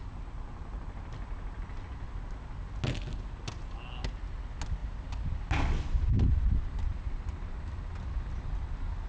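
Two sharp knocks, the second and louder one about five and a half seconds in and followed by a short low rumble, over a steady low outdoor rumble.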